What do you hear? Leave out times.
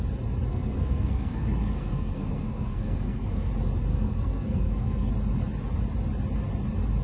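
Steady low rumble of a moving car's road and engine noise.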